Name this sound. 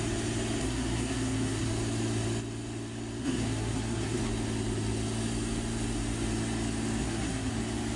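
soil compactor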